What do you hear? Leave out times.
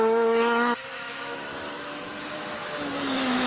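Renault Clio R3 rally car's two-litre four-cylinder engine driven hard, the revs climbing and falling back again and again with each gear change.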